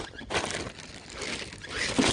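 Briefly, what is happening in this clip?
Clear plastic packaging crinkling and rustling in irregular bursts as a packaged dog harness is handled.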